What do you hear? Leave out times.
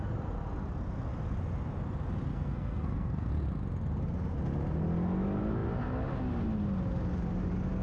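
Yamaha R15M's single-cylinder engine running under way, with a steady rush of wind.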